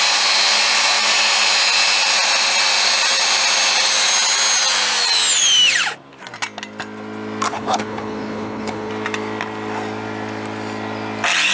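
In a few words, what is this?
circular saw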